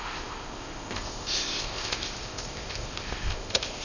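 A breaded mullet roe laid into smoking-hot lard, sizzling from about one and a half seconds in, with a few sharp pops near the end. The sizzle is modest because the roe holds little water.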